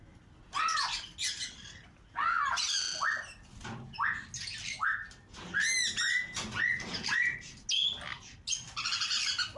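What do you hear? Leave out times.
Budgerigars squawking and chattering, a steady stream of short, quick high chirps and warbles in overlapping clusters.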